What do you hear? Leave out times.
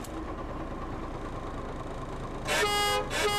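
A vehicle's engine running steadily.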